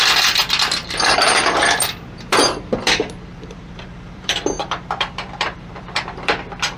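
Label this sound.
ratchet binder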